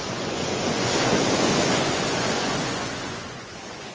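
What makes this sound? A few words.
ocean waves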